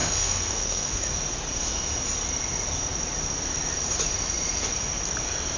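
Steady high-pitched chorus of insects from outside, one unbroken tone over a faint low background noise. A brief rustle at the very start as the camera settles.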